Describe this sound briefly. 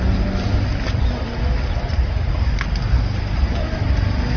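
Roadside street ambience: a steady low rumble of passing traffic with indistinct voices, and a few light clicks from utensils at the stall.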